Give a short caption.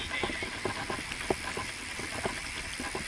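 Riding noise of a road bicycle at cruising speed: a steady rush of wind and tyre noise.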